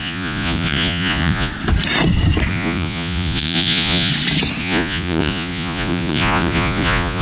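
Leather hiking boots being pulled on and laced: scattered light clicks and rustles of the laces and boot leather over a steady low rumble.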